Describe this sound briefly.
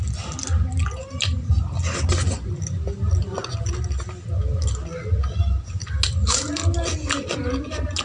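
Close-miked wet chewing with lip smacks and mouth clicks, along with squelching as fingers mix rice into the kadhi on a steel plate, over a steady low hum.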